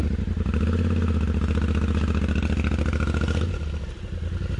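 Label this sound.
motorcycle engine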